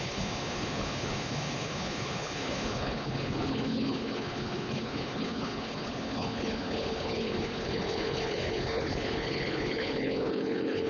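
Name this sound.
milling machine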